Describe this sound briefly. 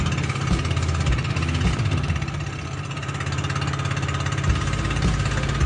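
Outrigger banca's engine running steadily under way, a dense low pulsing drone, with the rush of wind and water spray over it.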